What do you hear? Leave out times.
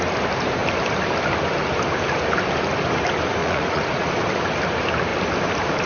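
Steady rushing, trickling water like a stream, with scattered small ticks and splashes.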